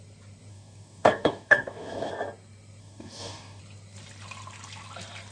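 Hot water being poured from a metal jug into a steel pot of stuffed peppers, splashing over them to top up the cooking liquid. Two sharp clinks sound about a second in, then the pour runs on in spells.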